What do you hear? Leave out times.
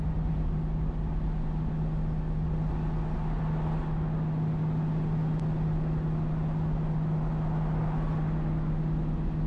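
Scania G500 truck's diesel engine running with a steady, loud drone in seventh gear, holding a 56-tonne truck-and-dog back on a steep downhill without the foot brakes, with road and wind noise underneath.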